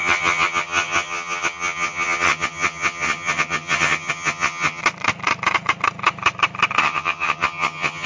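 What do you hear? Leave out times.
A plastic bhopu (toy trumpet horn) is held in a motorcycle's exhaust silencer with the engine idling. The exhaust pulses blow its reed, giving a loud, high buzzing honk that stutters rapidly in time with the engine's firing.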